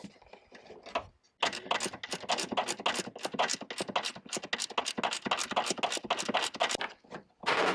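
Quarter-inch drive ratchet with a Torx bit clicking in a quick, even run, several clicks a second, as it backs out a door screw. A short, louder rasp comes near the end.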